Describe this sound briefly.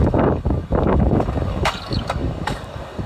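Stunt scooter rolling over skate park concrete.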